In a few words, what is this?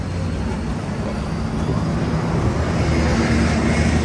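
traffic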